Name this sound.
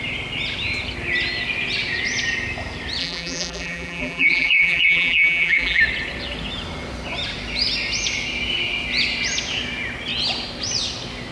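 bird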